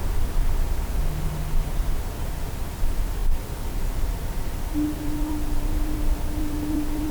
Buoy, Ucluelet, BC
Noises from distant buoy, boat and bird in fog